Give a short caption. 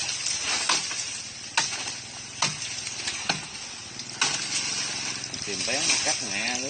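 Twigs and dry brush snapping and crackling in sharp, irregular cracks as branches and bamboo debris are hauled and pulled apart by hand, over a steady high hiss.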